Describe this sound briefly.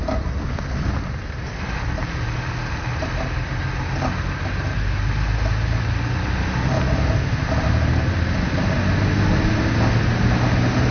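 Steady rumble of tyres rolling on a graded dirt road, heard from under the moving Toyota truck, with a few short knocks from the undercarriage or thrown stones.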